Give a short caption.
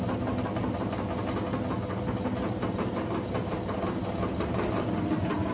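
Belt-driven electric meat grinder running steadily with a low hum, its auger crunching and crackling as it grinds brittle pieces of coloured chalk into crumbs.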